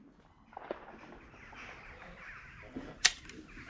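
A single sharp shotgun shot about three seconds in, from a Bora 12-gauge semi-automatic shotgun firing birdshot.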